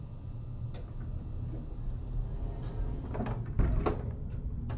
Elevator ding door open close, noisy, 10
Elevator door dings, doors open, close (2010). Sony M10.
ding, elevator, opening